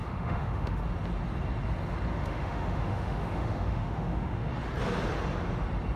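Engine and tyre noise heard inside the cabin of a BMW 218i driving slowly: a steady low rumble with a brief swell of hiss about four and a half seconds in.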